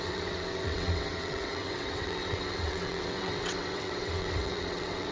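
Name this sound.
electric pump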